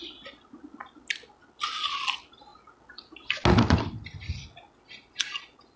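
Watermelon being bitten and chewed close to the microphone, in short scattered bursts. One loud knock comes about three and a half seconds in.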